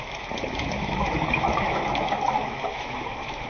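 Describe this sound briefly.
A scuba diver's regulator breathing, heard underwater.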